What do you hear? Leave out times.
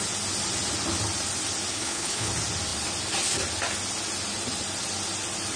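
Mustard-paste masala frying in hot oil in a metal kadhai: a steady sizzle.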